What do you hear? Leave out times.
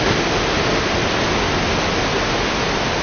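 Ocean surf: a steady rush of breaking waves washing onto the beach.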